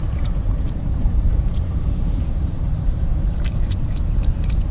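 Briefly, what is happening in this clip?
Silver tabby cat lapping water from a fountain pool, with faint quick wet ticks of its tongue. Behind it runs a steady high-pitched buzz and a low rumble.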